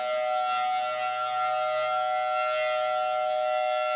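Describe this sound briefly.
Federal Signal Thunderbolt 1000T outdoor warning siren sounding a steady alert, holding two close tones that swell and fade in loudness as the horn rotates.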